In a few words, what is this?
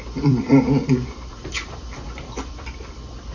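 humming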